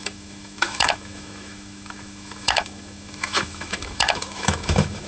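Plastic clicks and knocks from an Amstrad NC100 notepad computer's case and keys as it is handled and turned over onto a silicone work mat. There are sharp double clicks about every second and a half, then softer knocks near the end.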